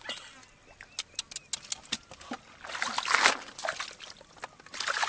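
Shallow muddy water splashing and sloshing as hands and a metal scoop work through it, with scattered small drips and clicks. A louder splash comes about two and a half seconds in, and a shorter one near the end.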